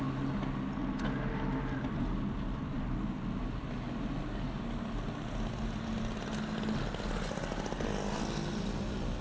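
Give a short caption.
A motor vehicle engine running steadily amid road traffic.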